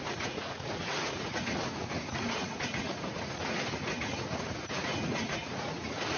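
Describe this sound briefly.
Passenger train coaches rolling past, wheels clattering steadily over the rail joints.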